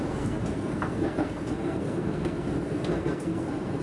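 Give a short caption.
Running noise of an electric commuter train heard from inside the carriage: a steady rumble of wheels on the track with scattered clicks from rail joints and points.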